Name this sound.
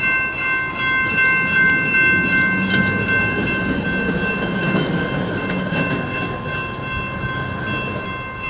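horn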